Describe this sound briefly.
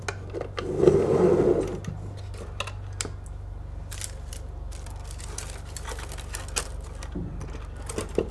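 Shadow puppets on bamboo rods and a wooden box being handled: scattered light clicks and clacks of sticks and wood.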